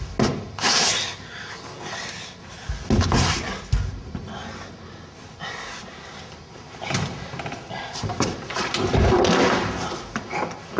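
Scattered knocks and bumps in a small room, with a louder jumble of them about nine and a half seconds in.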